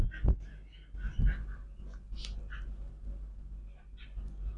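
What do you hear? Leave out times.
Hands working a head massage on a person's scalp and face.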